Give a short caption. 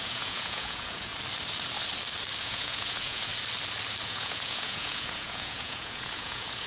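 Beer sauce sizzling and bubbling in a hot cast-iron skillet, a steady hiss with a few short clicks and taps as cherry tomatoes, garlic and chili pieces are dropped in.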